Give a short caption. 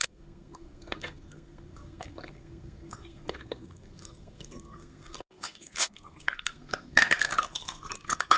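Close-miked eating of sweets: biting and chewing.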